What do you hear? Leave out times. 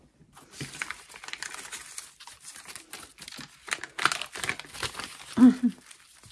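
Clear plastic wrapping and zip-lock bags crinkling in irregular bursts as they are handled, with a few sharp clicks or knocks in between.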